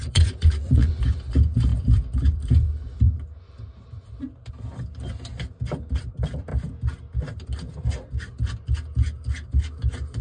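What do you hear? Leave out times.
Hands rubbing a rag over a chrome sink pop-up drain and tailpiece and twisting it into place.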